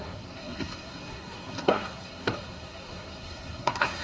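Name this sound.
roof tiles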